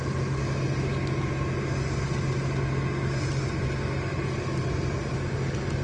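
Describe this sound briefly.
Steady low hum of a fan motor running without change.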